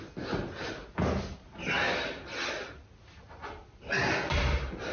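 A man breathing hard in gasps and heavy exhalations while doing burpees, with a thud about four and a half seconds in as his body drops to the floor.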